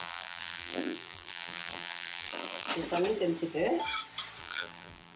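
Ragi-flour dough flatbread sizzling on a hot, dry chapati tawa, in two hissing spells in the first half, dying down toward the end.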